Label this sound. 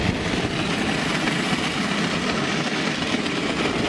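metal scraping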